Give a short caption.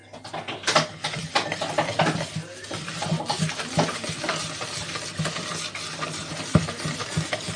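Wire whisk beating sifted flour into runny cake batter in a plastic bowl.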